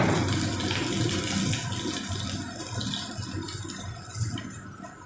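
A steady kitchen hiss that fades away over a few seconds, with a sharp click just after the start and light clicks and rustles as metal tongs set a seared chicken breast into a foil tray of breadcrumbs.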